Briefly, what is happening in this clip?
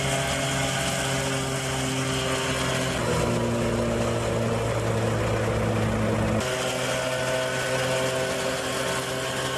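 Tractor engine running under load while driving a trailed forage chopper, with the whirr of the mower and chopper cutting and blowing the crop. The engine hum is steady but changes abruptly several times.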